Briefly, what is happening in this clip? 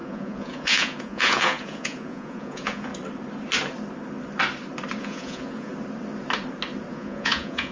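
Heat transfer vinyl and its backing sheet crackling and rustling as they are peeled apart and handled, in short scattered bursts.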